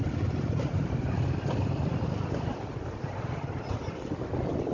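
Street noise with a low rumble from motorcycles passing close by, and wind buffeting the phone's microphone.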